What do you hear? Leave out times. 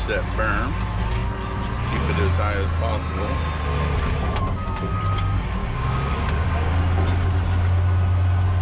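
Caterpillar D10T dozer's diesel engine running under load, heard from inside the cab, with scattered clanks from the tracks and blade.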